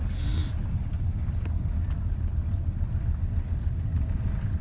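Steady low rumble inside the cabin of an Airbus A350-900 rolling down the runway after touchdown, with its ground spoilers deployed.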